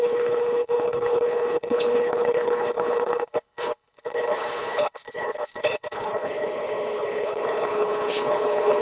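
Steady faint background hum with two small light clicks about a second apart, from metal tweezers touching thin wood strips and the cast-iron skillet as the strips are shifted in hot sand.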